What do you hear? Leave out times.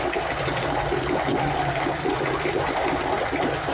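Orphaned kittens meowing.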